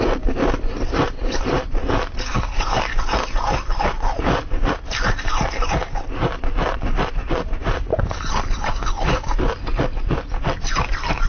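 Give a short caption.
Thin sheet of ice being bitten and chewed, a steady stream of sharp crunches and crackles as the ice snaps into shards.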